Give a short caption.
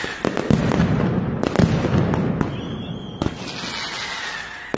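Mascletà firecrackers going off in a dense, continuous barrage of sharp bangs, with whistling rockets falling in pitch cutting through again and again.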